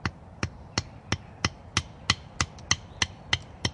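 A wooden baton gently tapping the spine of a knife laid across the end of a wooden stake, about a dozen light, evenly spaced knocks at roughly three a second, driving the blade down into the wood.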